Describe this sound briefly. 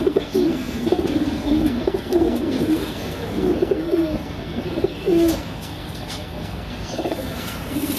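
Domestic pigeons cooing, their low, rolling calls overlapping continuously.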